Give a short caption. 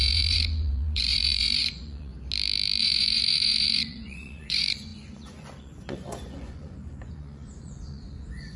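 Aneng VD806 non-contact voltage tester's buzzer sounding in steady high-pitched bursts of uneven length as it detects live AC voltage on its high-sensitivity setting.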